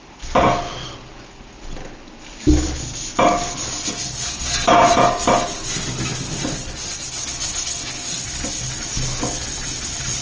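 Abrasive non-woven pad scuffing the painted steel of a compressor air tank, a steady rubbing that keys the old paint for primer. In the first half there are a few knocks and bumps as the tank is handled, the loudest about four and a half seconds in.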